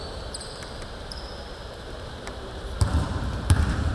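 A basketball bounced twice on a hardwood gym floor near the end, the start of a dribble. Before that, a few short, high sneaker squeaks on the court.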